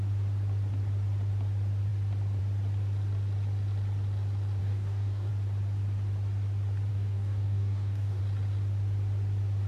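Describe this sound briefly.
A steady, unchanging low-pitched hum over a faint hiss.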